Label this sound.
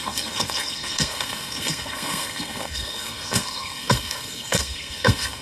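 hand tool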